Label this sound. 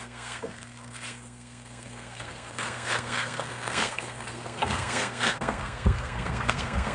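handling noise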